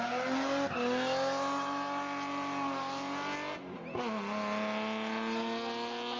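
BMW E30 rally car engine at full throttle accelerating out of a hairpin and up the road. Its pitch climbs steadily through the gear, breaks off for an upshift about four seconds in, then climbs again.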